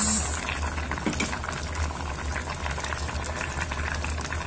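Pork adobo bubbling in a stainless steel pot, the soy-based sauce and rendered fat simmering with many small, quick pops over a steady low hum.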